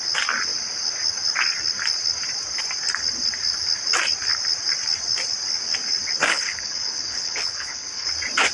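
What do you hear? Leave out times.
Insects trilling steadily at a high pitch.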